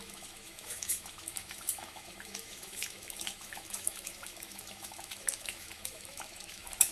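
Thick chicken curry simmering in a metal pan: quiet bubbling with scattered small pops, while a metal spatula stirs through the gravy.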